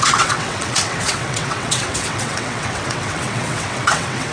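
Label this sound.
handling noise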